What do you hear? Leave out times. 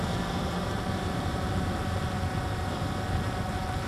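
DJI Phantom 2 quadcopter's motors and propellers running steadily in a hover, heard close up from the camera on the drone: a steady whine of several fixed pitches over a low hum.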